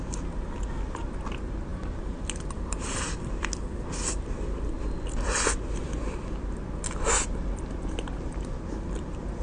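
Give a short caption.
Close-miked chewing and mouth sounds of someone eating soft chocolate mousse cake, with scattered sharp wet clicks and smacks over a steady hiss.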